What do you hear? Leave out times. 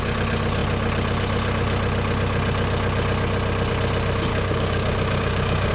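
The Ford diesel engine of a 1996 Ford 5550 backhoe runs steadily while the backhoe arm and extendable dipper stick are worked hydraulically.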